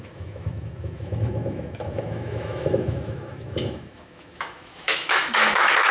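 Audience applause breaking out about five seconds in, dense clapping that is the loudest sound. Before it, a low steady hum stops about four seconds in, followed by a second of near silence.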